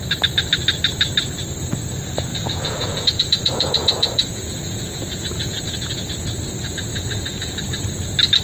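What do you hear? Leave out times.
Swamp insects calling.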